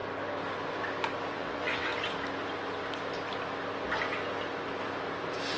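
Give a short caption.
Water splashing and dripping as raw mackerel pieces are rubbed and rinsed by hand in a clay pot of water.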